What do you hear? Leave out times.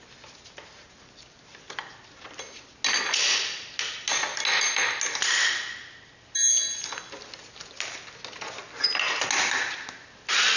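Hand tools on an engine's clutch cover bolts: bursts of ratchet clicking and metal tool clatter.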